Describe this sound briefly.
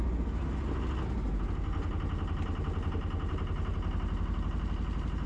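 A sailboat's inboard diesel engine running in gear while the boat backs out of its slip.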